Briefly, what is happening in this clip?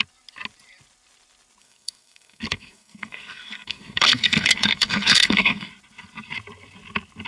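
Scattered knocks, clicks and scrapes of a tree climber moving through an oak: hands and boots against bark and branches, rope and metal climbing hardware.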